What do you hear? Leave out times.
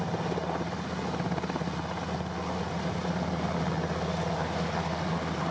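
NH90 military helicopters with twin turboshaft engines and main rotors, running steadily in flight.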